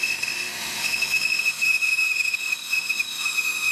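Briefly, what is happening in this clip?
Bandsaw running with a steady motor hum.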